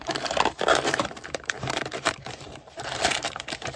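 Doll packaging crinkling and rustling as it is handled and unpacked, with irregular sharp clicks and scrapes.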